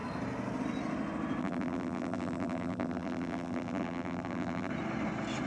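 Caterpillar D9R bulldozer's diesel engine running steadily as the dozer pushes a load of topsoil down a slope.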